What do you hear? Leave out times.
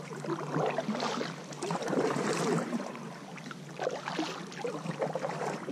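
Kayak paddle strokes: the blade dipping into calm river water and swishing through it in irregular splashes.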